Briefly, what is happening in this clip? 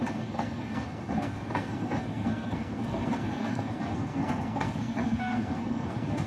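Passenger coaches of an Indian Railways train running past at speed: a steady, loud rumble of steel wheels on the rails, with a constant patter of clicks from the wheels and running gear.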